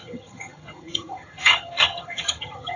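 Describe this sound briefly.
Light plastic clicks and taps as a curved white tube is worked into the grey plastic hinge brackets of a baby swing frame.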